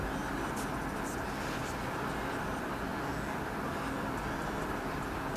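Steady background noise with no distinct events, marked only by a couple of faint ticks, one about half a second in and one near the end.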